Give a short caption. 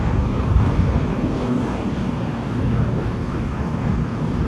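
Highway traffic beside a heavy diesel truck: a low engine running steadily underneath.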